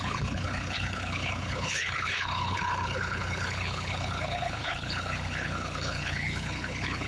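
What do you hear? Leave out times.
PowerTrac Euro 47 tractor's three-cylinder diesel engine running steadily under load as it pulls a cultivator through rocky soil, growing fainter as the tractor moves away.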